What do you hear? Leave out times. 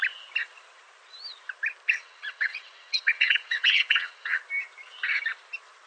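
Birds chirping and calling.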